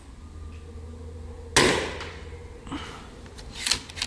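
A Daystate Alpha Wolf .22 (5.5 mm) pre-charged pneumatic air rifle fires once, about two seconds in: a single sharp report with a short ringing tail. Near the end come a few quick sharp clicks as the rifle's action is cycled.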